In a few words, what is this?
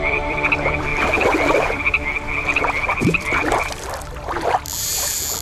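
frogs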